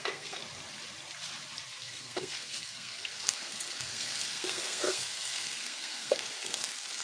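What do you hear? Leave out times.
Sliced onions freshly added to hot oil, sizzling in a non-stick wok while being stirred with a wooden spatula.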